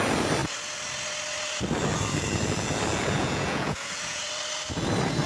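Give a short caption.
Electric angle grinder's disc cutting into rusty rectangular steel tube in repeated passes, with the motor's steady whine between passes.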